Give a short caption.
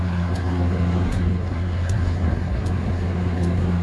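Steady low hum of a fishing boat's running machinery, even and unbroken throughout, with faint regular ticks above it.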